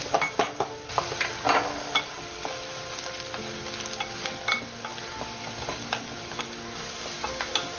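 Chopped onions sizzling in hot oil in an aluminium pressure cooker pan, with a spatula stirring and scraping against the pan in a run of sharp clicks over the steady sizzle.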